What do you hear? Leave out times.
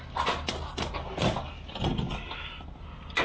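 Hand socket ratchet clicking in quick runs of strokes as it turns a bolt, with metal clinks of the socket and extension bar being handled.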